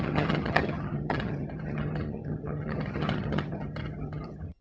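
Vehicle driving over a rough dirt track, heard from inside the cab: a steady low rumble of road and engine noise with sharp knocks and rattles, the loudest about half a second in. The sound cuts off abruptly near the end.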